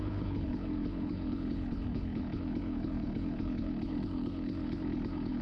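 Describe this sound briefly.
Yamaha YZ250 single-cylinder two-stroke dirt bike engine running hard at a fairly steady pitch.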